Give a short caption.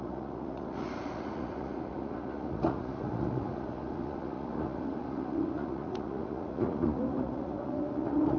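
Seibu New 2000 series electric train pulling away, heard from inside the car.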